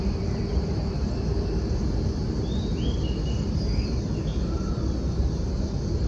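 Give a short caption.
Crickets chirring steadily.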